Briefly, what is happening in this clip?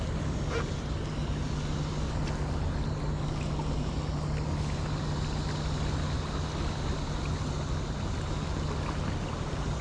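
Steady rushing of river water under a constant low droning hum, unchanging throughout.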